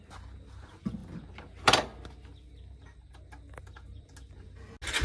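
A few small clicks and knocks, with one sharp, loud knock about two seconds in. Near the end it cuts suddenly to a motorcycle engine running.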